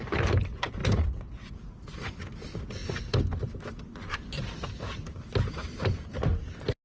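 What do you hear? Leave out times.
Hard plastic steering-column trim on a Ford Transit being pushed and snapped back into place by hand: irregular clicks, knocks and scraping of the plastic panels.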